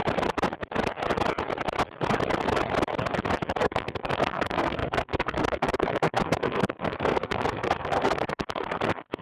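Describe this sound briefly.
Loud rushing wind and motorcycle engine and road noise heard from a bike-mounted camera while riding at speed, the sound cutting out briefly many times.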